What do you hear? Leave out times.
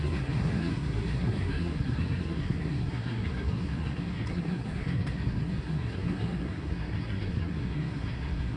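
A train's cars rolling past, a steady rumble with the clatter of wheels on the rails.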